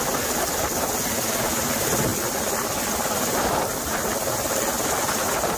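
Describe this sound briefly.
UH-60M Black Hawk helicopter hovering close by during a hoist rescue: loud, steady rotor and turbine noise that holds at one level throughout.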